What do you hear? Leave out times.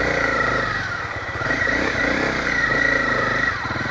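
Motorcycle engine running while riding, its pitch rising and falling with the throttle.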